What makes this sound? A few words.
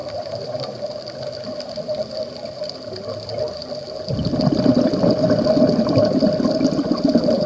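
scuba regulator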